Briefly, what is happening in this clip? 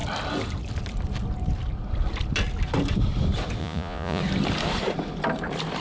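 A trout splashing as it is scooped out of the water in a landing net beside a small aluminium jon boat, with sharp knocks and clatter of the net and gear against the metal hull.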